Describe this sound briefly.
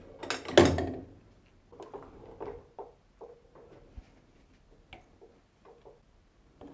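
Steel screwdriver levering rubber V-belts off a lathe's multi-groove spindle pulley.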